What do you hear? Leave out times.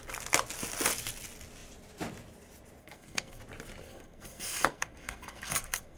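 Wrapping on a trading-card hobby box and its pack being torn open and crinkled by hand: irregular rustles, tears and small clicks.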